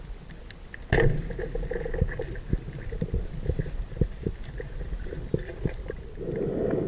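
A speargun firing underwater: one sharp, loud crack about a second in, followed by faint scattered clicks and knocks.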